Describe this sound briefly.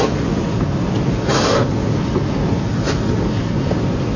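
Truck-mounted carpet-cleaning machine's vacuum pulling through the extraction wand as it is drawn over the carpet.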